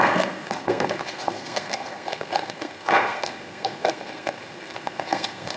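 Hands handling a folding cardboard multi-disc digipak: scattered taps, clicks and rustles as the card panels are folded and shifted, with sharper knocks just after the start and about three seconds in.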